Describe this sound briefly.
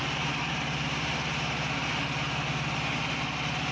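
Jodel D112's Continental A65 flat-four engine and propeller running steadily in cruise flight, heard from inside the cockpit.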